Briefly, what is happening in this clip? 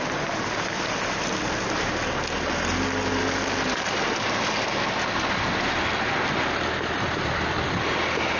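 Hidromek backhoe loader's diesel engine running as the machine works its front bucket through soil and rock, with the engine pitch rising and falling now and then under changing load.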